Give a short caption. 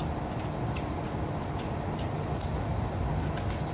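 Dry papery skin of a red onion crackling and ticking as it is peeled off with a kitchen knife, in many short, irregular clicks over a steady low hum.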